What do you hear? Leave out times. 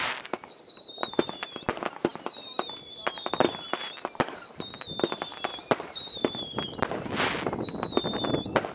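Fireworks going off continuously.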